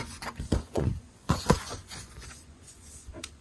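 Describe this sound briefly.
Paper and card rustling and sliding as album inserts and photocards are handled, with a few light taps as they are set down, in short scattered bursts.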